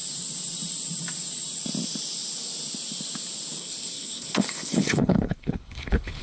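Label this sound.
insects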